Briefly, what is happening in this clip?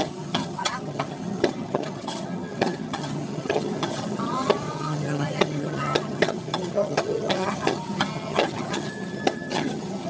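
Noodles and vegetables sizzling in a large wok while a metal spatula scrapes and clacks against the pan in quick, irregular strokes.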